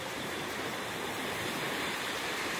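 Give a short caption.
Small sea waves washing onto a sandy beach: a steady rush of surf that swells gently in level now and then.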